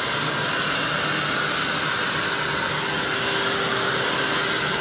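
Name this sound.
vacuum cleaner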